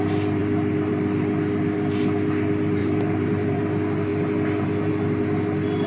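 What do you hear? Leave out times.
Samsung microwave oven running on full power, a steady hum with a constant low drone as it heats the food.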